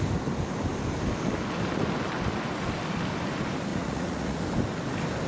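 Ocean surf breaking against a rock platform: a steady rush of waves, with wind.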